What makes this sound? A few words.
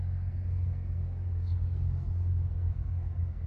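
road traffic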